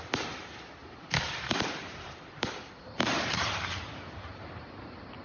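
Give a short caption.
Fireworks.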